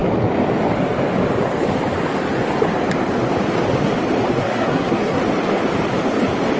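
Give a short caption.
Shallow stream riffle rushing steadily over rocks.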